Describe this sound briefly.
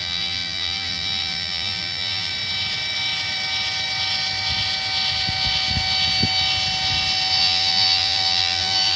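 Electric linear actuator's motor and gearbox whining steadily as it drives the dump cart bed, slowly.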